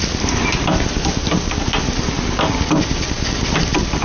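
Atlas lathe change gears being turned by hand, their teeth giving off faint, irregular ticks and clicks as they mesh. There is a louder clack about a second in and another near three seconds.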